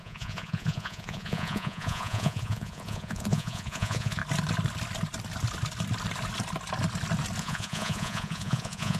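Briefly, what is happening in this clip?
Water pouring and splashing out of a slatted fish trap as it is shaken out into a plastic drum, with many small knocks and rattles of the slats against the plastic, over a steady low rumble.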